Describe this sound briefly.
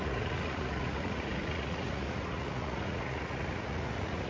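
Steady low background rumble with a faint hiss and no distinct events.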